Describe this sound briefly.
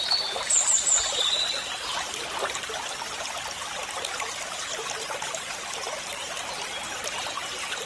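Steady trickling of running water, as from a small stream, with small birds chirping briefly in four short spells.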